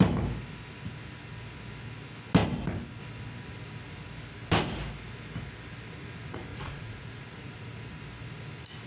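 Heavy meat cleaver chopping through raw beef trotters on a wooden cutting board: three hard blows about two seconds apart, each with a short ring, then a few lighter knocks.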